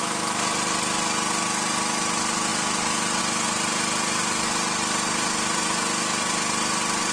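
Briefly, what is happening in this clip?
Small 3 kW generator's 6.5 hp engine running steadily with a load plugged into its outlet.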